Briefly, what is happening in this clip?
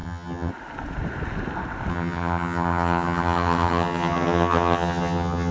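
Airbus A321 jet airliner on final approach with gear down.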